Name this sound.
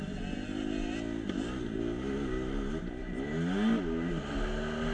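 motocross bike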